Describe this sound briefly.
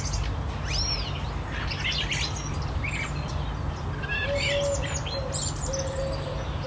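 Chopped leeks and carrots sizzling as they sauté in hot oil in a soup pot.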